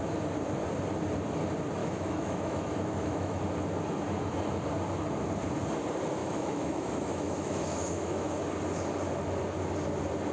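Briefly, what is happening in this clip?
An MTR M-Train running at speed through a tunnel, heard from inside the passenger car: a steady, loud rumble of wheels and motors.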